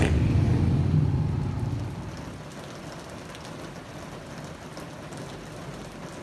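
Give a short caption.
Insects calling in steady, high-pitched tones over a quiet paddy field.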